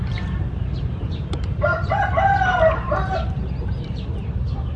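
A rooster crows once, about two seconds in, a single call lasting about a second.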